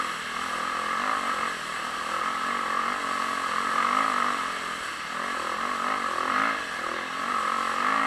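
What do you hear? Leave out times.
Off-road dirt bike engine running hard, heard from the rider's helmet camera, its revs rising and falling as the throttle opens and closes.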